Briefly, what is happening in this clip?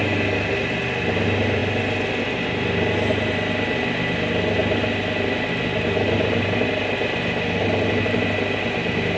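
Metal lathe running while a hand-held tool scrapes a spinning meerschaum block, a steady whine over a low hum that throbs rhythmically.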